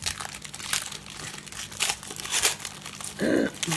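Foil trading-card pack wrappers crinkling and tearing as two packs are opened by hand, an irregular crackle throughout. A short vocal sound comes a little over three seconds in.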